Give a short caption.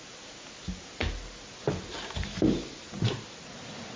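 Hands handling trading cards, a plastic card holder and cardboard card boxes: rubbing and rustling with scattered light taps and clicks.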